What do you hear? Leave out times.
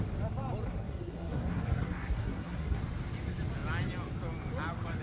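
Small open motorboat under way, its engine running steadily with a low rumble, wind buffeting the microphone and water rushing past the hull.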